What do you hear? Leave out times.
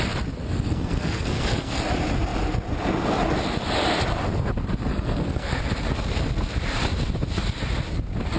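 Wind rushing over an action camera's microphone while skiing downhill, mixed with the hiss of skis sliding on packed snow. The noise is steady and loud, dropping away briefly now and then.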